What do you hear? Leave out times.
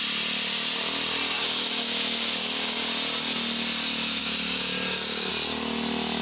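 Electric angle grinder cutting steel mesh and frame, its motor whining steadily under load over a harsh grinding hiss.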